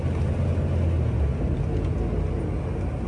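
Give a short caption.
Cabin noise inside a moving intercity coach bus: engine and road noise.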